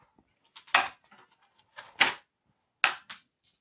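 Hard plastic parts of a Meiho VS-7055N tackle box clacking together as a side rail is fitted onto the box. There is one sharp knock about a second in, then two quick pairs of clacks.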